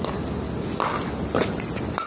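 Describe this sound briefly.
Pickleball paddles hitting a hard plastic ball in a doubles rally.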